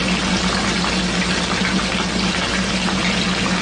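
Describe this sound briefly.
Breaded chicken breasts frying in oil: a steady sizzle with scattered small pops and crackles, over a steady low hum.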